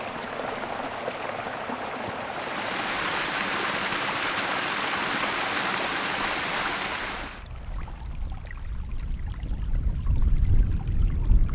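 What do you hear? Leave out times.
Mountain beck running over rocks.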